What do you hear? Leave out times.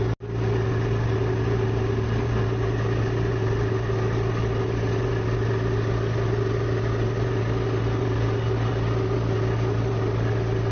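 A farm tractor's diesel engine running steadily at road speed, heard from the driver's seat close to the upright exhaust stack.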